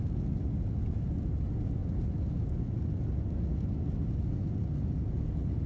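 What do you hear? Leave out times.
Jet airliner on its takeoff roll and liftoff, heard from inside the cabin: a steady loud rumble of the engines at takeoff power and the wheels on the runway.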